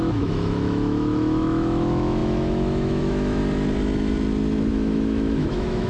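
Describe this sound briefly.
Aprilia RSV4 Factory's V4 engine under way, revs climbing and falling repeatedly, with sudden drops in pitch at the gear changes.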